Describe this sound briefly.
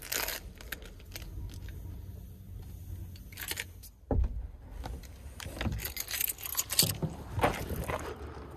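Clothes rustling and scattered clicks, knocks and clatter as a person gets dressed and moves about inside a truck-bed camper shell, over a low rumble that comes and goes.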